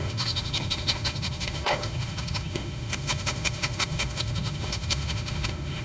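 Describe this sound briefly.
Hands rubbing and scraping a water snake's skin in a basin.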